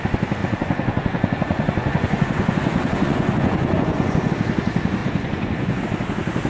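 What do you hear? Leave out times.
Boeing CH-47 Chinook tandem-rotor helicopter hovering with an underslung sling load, its rotors beating in a rapid, steady chop with a thin steady whine above it.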